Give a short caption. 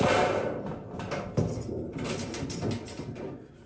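Thin galvanized sheet metal being handled and pressed on a table.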